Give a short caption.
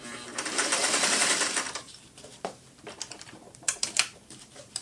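Singer 503A Rocketeer sewing machine stitching in several bursts.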